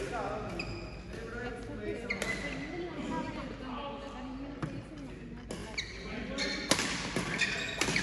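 Badminton rackets striking a shuttlecock in a doubles rally, sharp cracks that ring in a large hall, the loudest near the end, with short shoe squeaks on the court floor.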